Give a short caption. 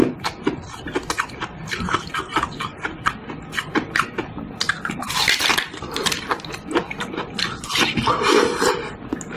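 Hard frozen ice, frozen in the shape of a water bottle, being bitten and chewed: a long run of irregular sharp crunches and cracks as chunks are bitten off and ground between the teeth.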